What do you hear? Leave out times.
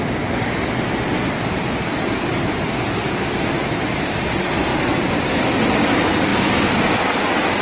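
Ocean waves breaking over rocks below.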